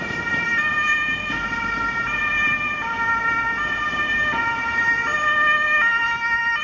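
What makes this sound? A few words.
ambulance siren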